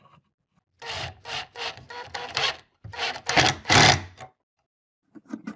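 A drill driving a pocket-hole screw at an angle into a wooden board, the screw grinding into the wood in two bursts, the first about half a second in and a louder one around two and a half seconds in. A few light clicks follow near the end.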